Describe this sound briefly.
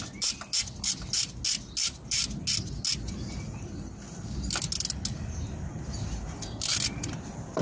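Ratchet wrench clicking in quick back-and-forth strokes as it turns a 6 mm Allen bit to undo a bolt on the EGR valve cooler.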